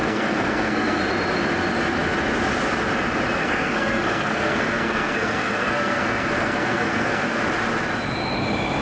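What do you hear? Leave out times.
Moscow Metro Ezh3 track-recording car running through a station.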